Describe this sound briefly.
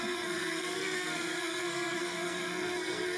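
DJI Mavic Mini drone's propellers whining steadily in flight, an even pitch that wavers slightly.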